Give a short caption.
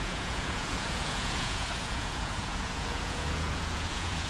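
City traffic passing on a rain-wet street, with engines rumbling and tyres hissing. A vehicle horn gives two short toots late on.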